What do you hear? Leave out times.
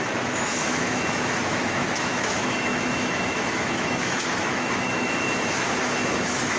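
Automatic pasting machine for 5-ply corrugated board running: a steady mechanical rush with a low hum and a faint high whine, and light clicks now and then.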